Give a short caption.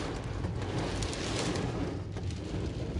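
Torrential rain mixed with hail pelting the car's roof and windshield, a dense, continuous patter of hits heard from inside the cabin, over a steady low rumble of the car on the road.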